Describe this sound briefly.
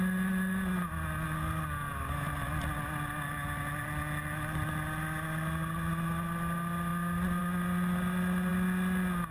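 Rotax Mini Max 125cc two-stroke kart engine heard onboard at racing speed.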